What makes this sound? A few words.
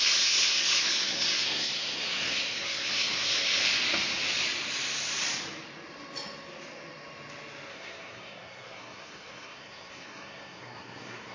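hiss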